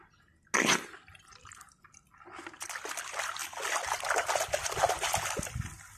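A hand digging and scooping in wet mud and shallow pond water at a fiddler crab burrow, sloshing and splashing in quick small strokes over the last three and a half seconds. A single sharp noise comes about half a second in.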